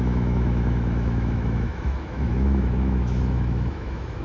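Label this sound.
truck engine brake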